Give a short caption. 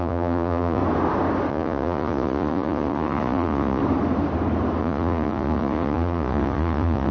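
Class 156 diesel multiple unit pulling away.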